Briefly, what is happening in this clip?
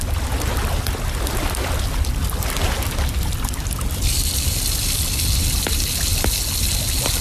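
Fire crackling with scattered sharp pops over a low steady rumble, mixed with trickling, running water.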